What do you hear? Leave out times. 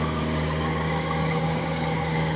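Diesel engine of a Kubota DC-105X rice combine harvester running steadily under load as it cuts and threshes, fitted with a modified aftermarket exhaust.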